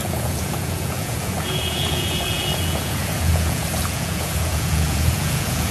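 Samosas deep-frying in hot oil in a cast-iron kadai: steady sizzling and bubbling that grows fuller in the second half as more samosas go in. The oil is hot enough to fry.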